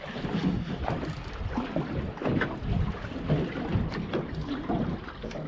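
Wind buffeting the microphone on an open fishing boat, an uneven gusty rumble, with scattered short clicks and knocks from fishing gear being handled.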